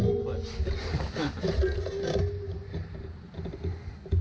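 A few sharp clicks and knocks of a rifle being worked and shifted against an aluminium stepladder, bunched near the start and spaced out afterwards, over a faint steady hum.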